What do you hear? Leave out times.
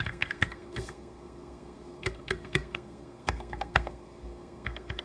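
Typing on a KBD75 mechanical keyboard with lubed Gateron Black linear switches and DSA-profile PBT keycaps.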